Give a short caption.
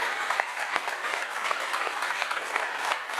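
Audience applauding with many hands clapping; the clapping dies down.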